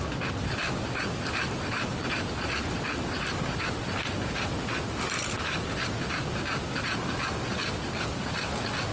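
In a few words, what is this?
dog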